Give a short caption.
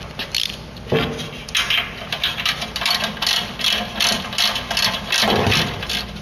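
Hand socket ratchet clicking in long runs of quick, even clicks as the mounting bolts of a new engine are run down on a mower deck.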